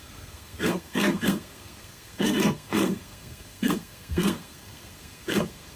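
PetSafe FroliCat cheese cat toy's motor moving the plastic mouse in and out of its holes: short bursts of mechanical whirring, about nine, coming at irregular intervals.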